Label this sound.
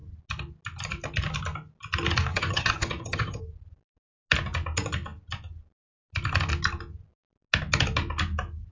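computer keyboard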